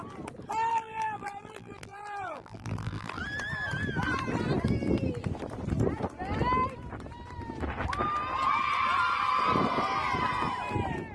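Softball players shouting and cheering in high-pitched voices as they celebrate runs scored. Several voices overlap, and the cheering is thickest near the end.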